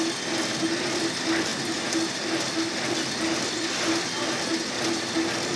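Pillow-pack (flow-wrap) packing machine for chocolates running, with a steady mechanical clatter and a hum that pulses evenly about twice a second.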